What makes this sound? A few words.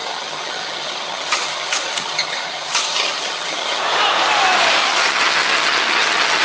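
badminton shuttlecock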